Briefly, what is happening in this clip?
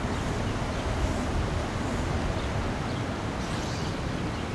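Outdoor ambience at a pond: a steady low rumble of wind on the microphone.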